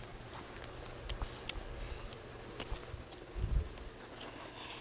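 Steady high-pitched insect chorus, a constant shrill drone, with a short low bump a little before three and a half seconds in.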